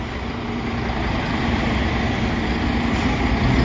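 Street traffic on a wet road: a steady hiss with the low hum of a nearby bus engine, growing slightly louder.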